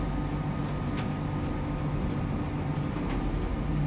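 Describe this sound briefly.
Interior running sound of a 1995 Nissan Diesel RM route bus: its FE6 six-cylinder diesel engine drones steadily under the floor, with road and body rattle from the cabin.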